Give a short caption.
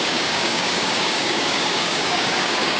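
Steady rush of water pouring down water slide flumes into the runout, unbroken throughout.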